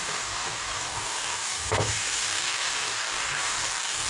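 Beef trotters sizzling as they fry in spiced masala in a steel pot, stirred with a spoon. About two seconds in comes one sharp knock, the loudest sound, typical of the spoon striking the pot.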